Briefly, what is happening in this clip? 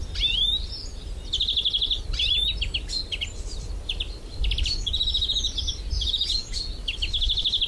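European greenfinch singing. It gives runs of trilling, pulsating notes at varying speeds and intensities, broken up by several long wheezy notes.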